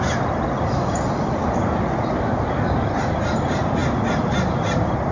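Outdoor ambience: birds calling a few times, with a quicker run of calls in the middle, over a steady low rumble.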